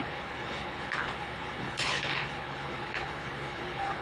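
Metal ladle clinking against a cooking pot of soup broth, four short light knocks in the first three seconds.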